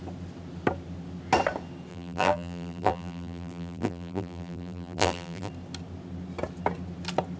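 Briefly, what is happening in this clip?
Kindling being chopped from knotty scrap wood: irregular sharp knocks of a blade striking wood, with split pieces clattering, over a steady low hum.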